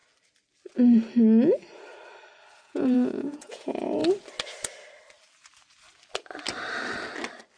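A woman struggling to pull a tight glove onto her hand: the glove rustles and stretches, with a couple of sharp clicks. Under it she makes strained hums and short laughs.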